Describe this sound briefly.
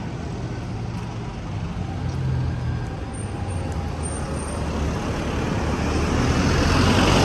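Street traffic.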